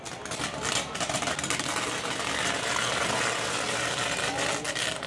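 Electrical arcing from burning power lines, throwing off showers of sparks: a loud, steady, harsh buzzing that swells about a second in and holds.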